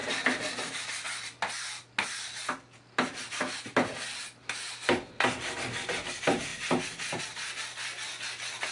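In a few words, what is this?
scraping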